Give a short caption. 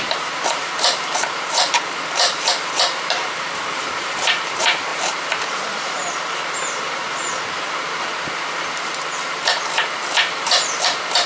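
Kitchen knife chopping onions on a wooden chopping board.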